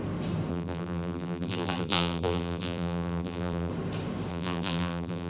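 Laptop keyboard typing, irregular key clicks over a steady low café hum, with a louder clatter about two seconds in.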